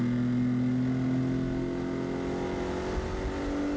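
Chrysler 75 hp two-stroke outboard motor pulling hard to raise a water skier onto his skis, its pitch climbing slowly as the boat gains speed.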